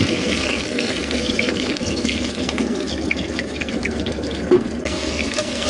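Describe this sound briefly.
Pieces of tengra fish sizzling steadily in hot oil in a kadhai.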